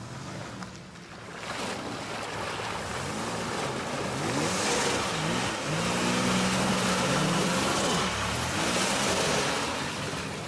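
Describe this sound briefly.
Turbocharged Toyota 4Runner's 5VZ-FE V6 revving up and down as the truck drives through deep mud and water holes, with mud and water splashing.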